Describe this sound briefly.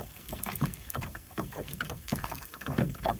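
Small waves lapping and slapping against the hull of a small anchored boat, in irregular splashes and knocks.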